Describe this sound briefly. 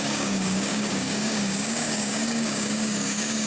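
John Deere pro stock pulling tractor's turbocharged diesel engine running at full throttle under the load of the sled.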